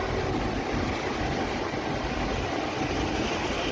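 Steady rushing noise of wind buffeting the microphone, mixed with road and traffic noise, recorded from a moving open vehicle.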